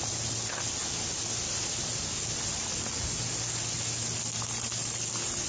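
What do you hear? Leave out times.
Catfish fillets deep-frying in hot oil in a cast iron Dutch oven.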